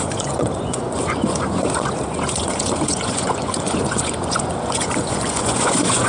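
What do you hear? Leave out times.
Domestic ducks bathing in a shallow plastic wading pool.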